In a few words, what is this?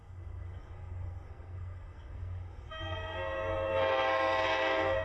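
train horn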